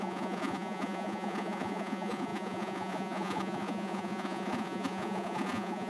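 Diesel engine of a 2005 Sterling LT9513 crane truck running steadily, with a constant low hum.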